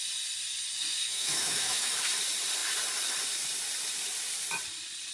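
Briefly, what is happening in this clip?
Steam hissing steadily from the La Pavoni Professional lever espresso machine's steam wand, growing gradually louder.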